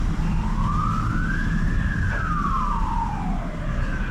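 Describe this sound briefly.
A siren wailing slowly.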